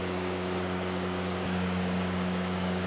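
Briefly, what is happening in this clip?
Khind glass-door display refrigerator running: a steady electrical hum from its compressor and fans over an even rush of fan noise.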